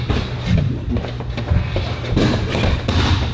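Boxing gloves striking focus mitts in quick combinations: an irregular series of sharp smacks, the loudest about two and a half seconds in.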